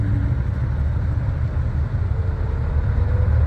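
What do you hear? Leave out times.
Heavy vintage trucks' diesel engines running at low revs, a steady deep rumble.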